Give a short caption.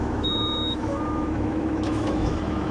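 Four-cylinder turbo diesel of a 2005 Bobcat T180 compact track loader running under load as the machine tracks and works its bucket, engine speed changing a few times.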